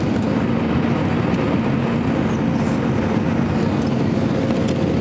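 Cabin noise of an Airbus A340-300 during takeoff: its four CFM56 engines at high power, heard as a steady rumble with a constant low droning hum.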